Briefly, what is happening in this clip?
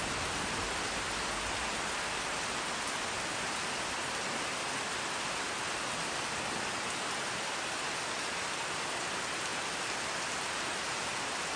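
Steady rain with thunder.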